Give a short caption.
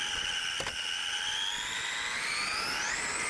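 Radio-controlled racing saloon car's motor whining as it drives, heard from a camera mounted on the car over road rumble.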